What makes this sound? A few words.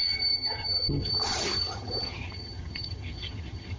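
bell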